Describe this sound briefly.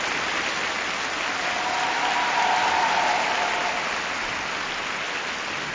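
Ice show audience applauding steadily.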